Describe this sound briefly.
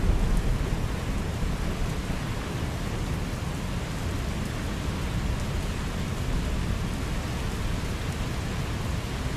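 A river in flood rushing past, swollen by heavy rain and snowmelt, with rain falling.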